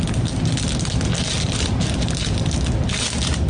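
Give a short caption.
Clear plastic packaging bag crinkling and rustling as a fabric face mask is handled and pulled out of it, in irregular crackles with no steady rhythm.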